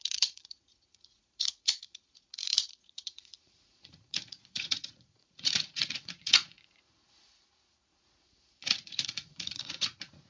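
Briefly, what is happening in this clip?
Hard plastic parts of a Zyuohger combining robot toy being handled and fitted together: clusters of sharp clicks and clacks as pieces snap and lock into place, with rattling and rubbing between them and a few short pauses.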